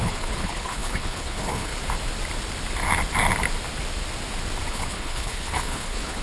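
Underwater river ambience heard through a submerged camera: a low, steady rumble of current with faint scattered clicks and crackles, a short cluster of them about halfway through.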